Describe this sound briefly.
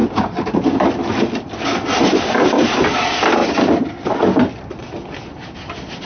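A solar panel being slid out of its cardboard box and its styrofoam packing pieces pulled off.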